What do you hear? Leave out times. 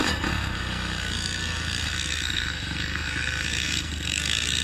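Honda sport ATV engine running while riding.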